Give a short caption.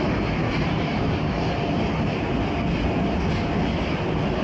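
New metro train running at speed through a tunnel, heard from inside the carriage: a steady, even rumble and rush of wheels and motors.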